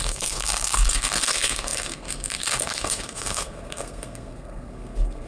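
Foil trading-card booster pack wrapper torn open and crinkled by hand: a crackling rustle starting about half a second in and lasting about three seconds, then only faint handling noise as the cards are slid out.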